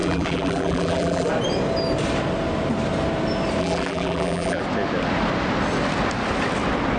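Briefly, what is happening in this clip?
Busy city street while walking.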